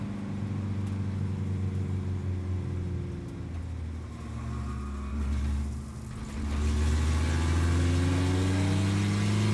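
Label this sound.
race car engine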